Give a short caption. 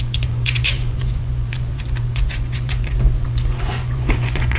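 Small screws being fitted and turned into a metal cooling block with a hand screwdriver: scattered light clicks, ticks and scrapes of metal on metal.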